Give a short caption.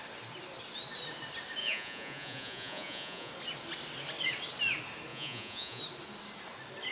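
Dawn chorus of many songbirds: a dense, unbroken mix of short high chirps and whistled notes from several birds at once, with a few trills among them.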